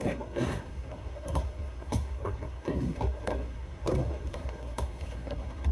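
A new plastic fuel pump module being pressed and worked down into a Jeep Wrangler TJ fuel tank opening against its rubber seal and springs: irregular clicks, knocks and short creaks of plastic. A low steady hum runs underneath.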